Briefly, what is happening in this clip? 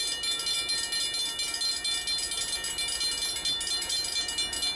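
Grade-crossing bell ringing steadily while an approaching Norfolk Southern freight, led by GE ES44AC 8062, blows its multi-note air horn for the crossing.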